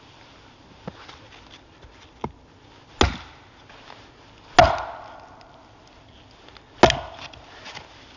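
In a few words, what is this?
hatchet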